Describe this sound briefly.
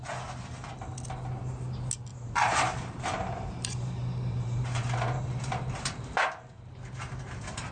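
A knife spine is scraped down a ferrocerium rod (fire steel) planted in fatwood shavings on a metal tray, with sharp metallic clicks and taps.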